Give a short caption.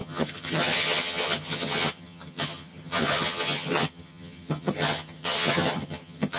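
Plastic snack packaging crinkling and rustling as items are handled and packed into a fridge, broken by many short clicks and knocks of bottles, cans, cartons and plastic shelf parts being set down and moved.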